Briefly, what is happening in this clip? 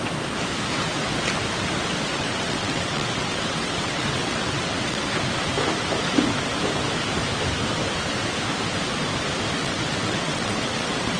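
Creek cascade: water spilling over rock ledges into a pool, a steady even rush.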